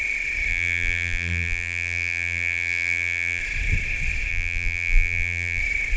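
A steady high-pitched buzzing drone, with low rumbling swells about one and a half and three and a half seconds in.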